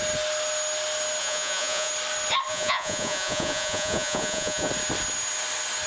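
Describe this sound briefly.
Vacuum cleaner running steadily with a constant whine, while a Lhasa Apso puppy barks a few times.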